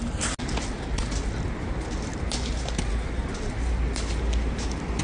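Small aerial fireworks bursting: three sharp cracks, each a second or more apart, with a fainter pop between the second and third.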